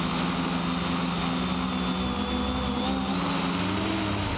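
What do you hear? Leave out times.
An X525 quadcopter's electric motors and propellers, heard close up from a camera mounted on its frame: a steady whirring whine whose pitch rises and falls several times as the rotor speed changes.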